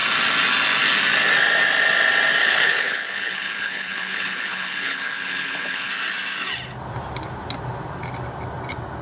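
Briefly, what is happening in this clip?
Benchtop milling machine's spindle motor spinning up with a rising whine.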